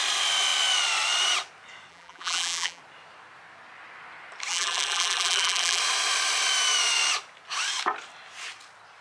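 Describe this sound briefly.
Power drill boring through a plank of very dense hardwood.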